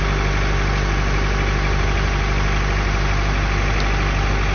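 Vehicle engine idling, running steadily at low revs with no change in speed.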